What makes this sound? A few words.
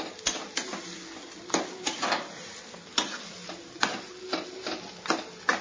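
stirring in pan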